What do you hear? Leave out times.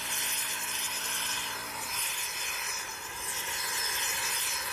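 Homemade propane burner running, a steady, rough roar of gas and flame from its can-shaped nozzle.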